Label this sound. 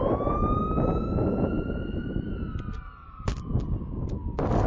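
siren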